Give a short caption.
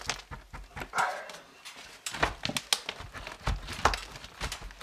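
Irregular clicks, taps and scraping as a wooden attic access panel, stuck shut (glued or nailed, he suspects), is worked loose by hand along its seam.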